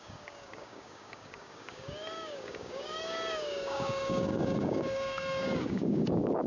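Electric ducted fan of a micro RC jet (UMX F-16 EDF unit) whining, its pitch rising and falling with the throttle, then holding one steady note that grows louder as the jet comes in low and lands; the whine stops about five and a half seconds in. Gusts of wind on the microphone come and go over the second half.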